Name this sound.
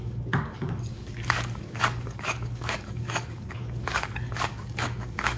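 spice grinder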